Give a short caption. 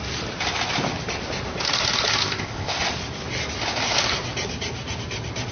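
A marker pen scratching across paper, faint, in several short strokes as a signature is written.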